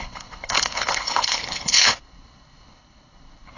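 Foil booster-pack wrapper crinkling in the hands and being torn open, ending in one short, sharp rip about one and a half seconds in.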